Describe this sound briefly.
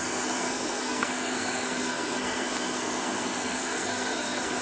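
Shop vacuum running steadily on a dust-collection hose at the drill press: an even hiss with a low hum.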